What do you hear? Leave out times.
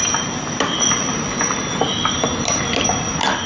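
Victorinox Rescue Tool being handled, its steel blades and tools clicking as they are folded and worked, with about ten sharp clicks at irregular intervals.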